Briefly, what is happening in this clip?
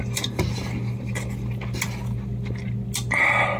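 Close-up sounds of a person eating instant cup noodles: chewing and small wet mouth clicks.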